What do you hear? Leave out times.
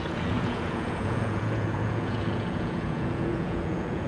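Steady low drone of a moored cargo ship's machinery running, heard across harbour water.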